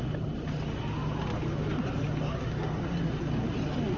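A steady low hum under faint, indistinct voices, with no clear announcement.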